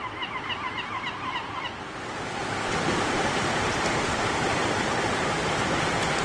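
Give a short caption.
Water rushing steadily down the stone steps of a fish ladder.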